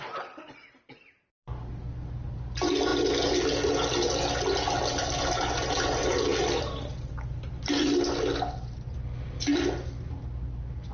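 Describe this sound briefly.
A toilet flushing.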